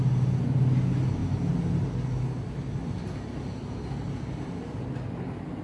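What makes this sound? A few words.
hum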